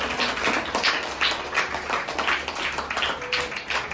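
A small group clapping by hand: quick, uneven claps overlapping without a break.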